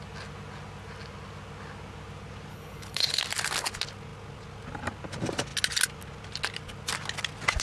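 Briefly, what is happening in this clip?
Aluminium foil crinkling and a dried hot-glue shell crackling as the shell is worked off a foil-wrapped can.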